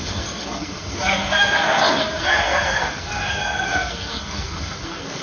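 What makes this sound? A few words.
rooster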